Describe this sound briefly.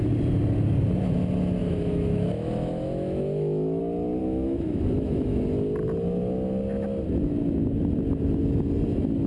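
Aprilia Tuono V4R's V4 engine heard from onboard while riding, its revs climbing and dropping again and again over a steady rush of wind and road noise.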